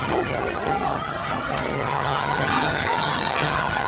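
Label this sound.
crowd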